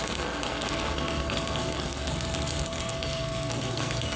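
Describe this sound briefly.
Stick (shielded metal arc) welding with a 3.2 mm E6013 rod on a WeWeld ARC 220 inverter welder set to about 100 A: a steady crackling arc. At this low current the rod still burns well.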